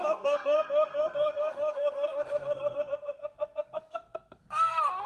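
High-pitched, rapid laughter, a quick string of 'ha-ha' pulses that tails off, then a short loud shriek near the end.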